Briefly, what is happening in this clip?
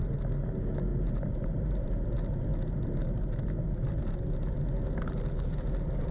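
Steady low rumble of wind on the microphone of a camera riding a folding bicycle downhill, mixed with tyre noise on asphalt.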